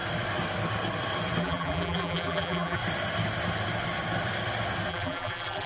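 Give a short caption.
Niche Zero conical burr coffee grinder running steadily, grinding beans for an espresso shot: a constant motor hum with the rasp of the beans through the burrs.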